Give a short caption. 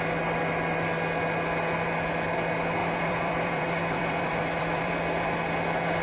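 Electric heat gun running steadily, its fan blowing hot air with an even, constant hum.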